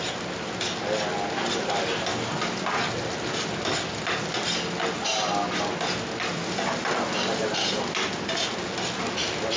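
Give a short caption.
Tomato sauce with onions and garlic sizzling in oil in a frying pan on a gas burner, stirred with a metal spoon that scrapes and clicks against the pan many times at an uneven pace.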